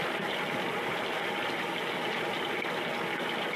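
Hot oil in a deep-fry pot sizzling and crackling steadily as it bubbles, with a couple of light clicks from metal tongs against a metal baking pan.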